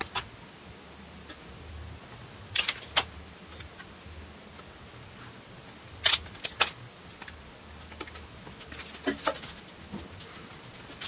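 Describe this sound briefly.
Workshop handling sounds.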